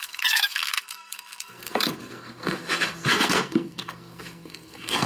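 Cardboard product box being opened by hand: an irregular run of scrapes, rubs and sharp clicks as the end flap is pried loose and lifted.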